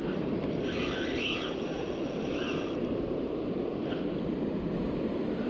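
Penn spinning reel being cranked steadily, retrieving line with a fish on, under steady wind noise on the microphone and surf.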